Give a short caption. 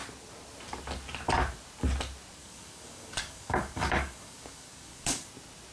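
Ritter Sport mini chocolate bars being unwrapped and broken by hand.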